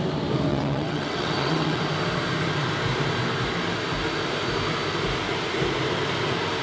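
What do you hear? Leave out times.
Dyson Ball Animal Multifloor upright vacuum cleaner running at full suction through its hose and wand, a loud steady motor whine.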